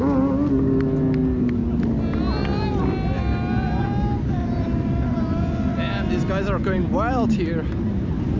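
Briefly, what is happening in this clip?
Motorcycle engines revving and riding past, their pitch rising and falling over and over.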